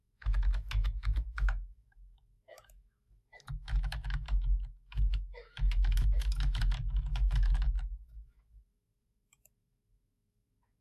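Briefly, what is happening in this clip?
Typing on a computer keyboard.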